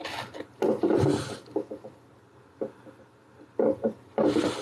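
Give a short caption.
A clay sculpting tool and fingers working polymer clay on a glass bottle: irregular short bursts of rubbing and scraping, with a few light ticks and knocks.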